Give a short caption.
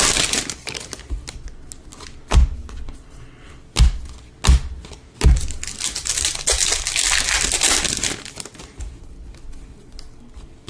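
Trading-card packs being torn open.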